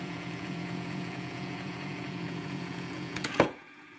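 Electric can opener motor running steadily as it turns a can held sideways. About three and a half seconds in there is a thump as the cut-open can drops onto the counter, and the motor stops.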